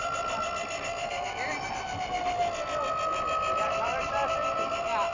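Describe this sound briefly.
Electric deep-drop fishing reel motor winding in line against a hooked fish on a heavily bent rod. It makes a steady high whine that sags slightly in pitch a couple of times.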